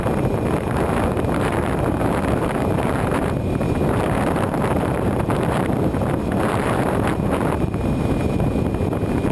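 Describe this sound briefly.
Wind rushing over the onboard camera of a Bixler electric RC plane in flight.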